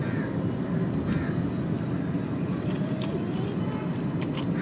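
Light clicks and knocks of plastic toy trucks being handled and turned over, over a steady low rumble.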